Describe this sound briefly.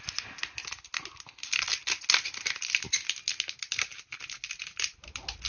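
Foil wrapper of a One Piece card game booster pack being torn and peeled open by hand, crinkling and crackling in quick irregular clusters.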